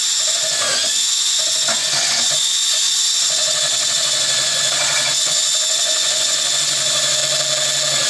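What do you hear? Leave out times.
Power tool spinning a brass wire wheel against the rusted steel jaws of a side cutter, scrubbing off rust.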